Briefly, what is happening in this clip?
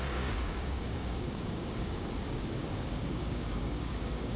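Wood-Mizer LT35 bandsaw mill's engine running.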